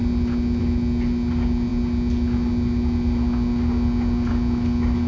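Steady low electrical hum with a rumble underneath, and a few faint, irregular ticks.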